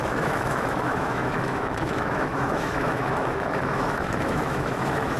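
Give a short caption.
Steady rushing noise of riding an electric mountain bike: wind buffeting the camera microphone over tyres rolling on a gravel road, at an even level throughout.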